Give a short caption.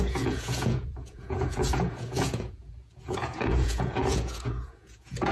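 Green floral tape being stretched and wound around the bundled wire bars of a wreath frame, with hands and wire rubbing against a wooden tabletop: rubbing and handling noise in about four bursts with short pauses between them.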